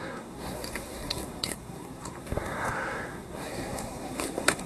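Close-miked mouth sounds of someone tasting a drink: soft lip smacks and tongue clicks, with a breath near the middle.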